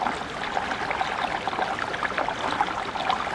Lithuania, Uzpaliai, at Seimyniksciai mound
spring stream down the Seimyniksciai mound